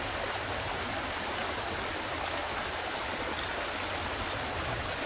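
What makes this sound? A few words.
mortar and pestle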